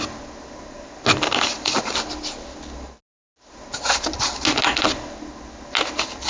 Sound effects > Objects / House appliances
Drink, Bottle, Open, Close, Plastic, Handle
Recorded with a Tascam DR-05X. Thank you!
Close, Plastic, Bottle, Drink, Open, Handle